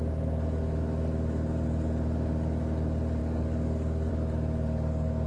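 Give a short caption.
Cessna 182R Skylane's six-cylinder Continental O-470 piston engine and propeller droning steadily in flight, heard inside the cabin.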